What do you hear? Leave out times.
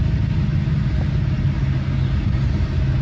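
CSX freight locomotive's multi-chime air horn.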